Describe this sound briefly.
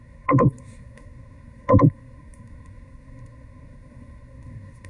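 Computer keyboard typing, heard as faint light clicks.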